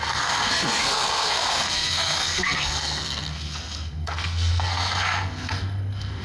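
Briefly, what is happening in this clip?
Plastic toy excavator being handled and pushed along a tile floor: plastic parts clattering and wheels rolling and scraping on the tiles.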